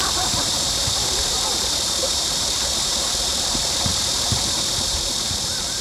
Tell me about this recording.
Cicadas and Stream, Rode NT4+Zoom H4n